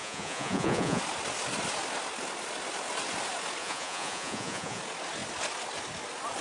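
Wind and sea noise: a steady hiss of wind and water, with a gust buffeting the microphone about a second in.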